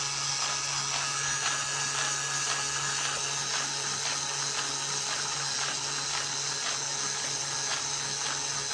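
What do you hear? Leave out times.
Plastic gears of a 3D-printed model gearbox turning and meshing: a steady, rapid clatter of gear teeth over a low hum.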